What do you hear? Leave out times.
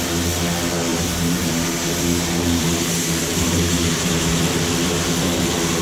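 Pressure washer running: the rotating-nozzle jet hisses as it sprays onto a truck's steel chassis frame, over a steady droning hum.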